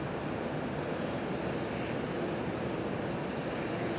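Steady outdoor rumble and hiss with no distinct events.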